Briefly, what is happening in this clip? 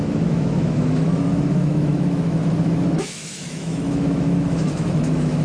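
Detroit Diesel Series 50 engine of a 1999 Nova Bus RTS heard from inside the bus, running steadily.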